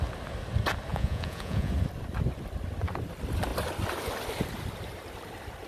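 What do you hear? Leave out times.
Waves washing and splashing against a rocky shore, with wind buffeting the microphone.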